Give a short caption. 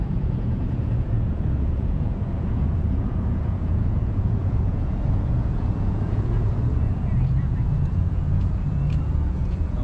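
City street ambience heard from a moving bicycle: a steady low rumble of wind and road noise with car traffic, and voices of people on the street.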